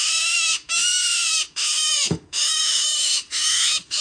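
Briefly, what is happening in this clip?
Asian small-clawed otter squealing over and over: high-pitched calls that rise and fall, one after another with short breaks, sometimes in quick runs. It is the possessive protest of an otter guarding a stuffed toy against a hand reaching to take it.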